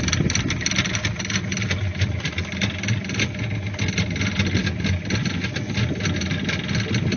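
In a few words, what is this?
boat engine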